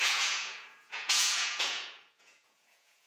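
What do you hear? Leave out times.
Aluminium trim of a sliding shower door being pulled off the shower sill by hand: about five short bursts of metal scraping and rattling in quick succession.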